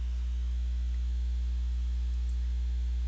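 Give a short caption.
Steady electrical mains hum: a loud, unchanging low drone with a stack of higher buzzing overtones, the hum that lies under the whole recording.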